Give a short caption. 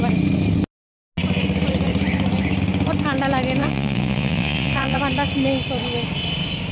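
A motor vehicle engine running steadily close by, a low rumble under women's chatter.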